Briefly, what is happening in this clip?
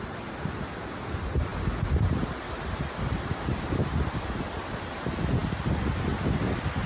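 Steady rush of water from the falls and creek.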